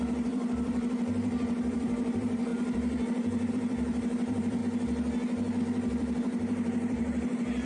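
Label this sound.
boat engine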